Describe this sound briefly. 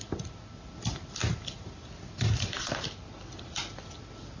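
Craft scissors cutting paper or card: faint, irregular snips, some in short runs, with pauses between.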